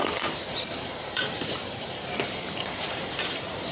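A few light metal clicks and one sharp, loudest click about one and a half seconds in as small bicycle parts are handled and fitted to the frame, with birds chirping in the background.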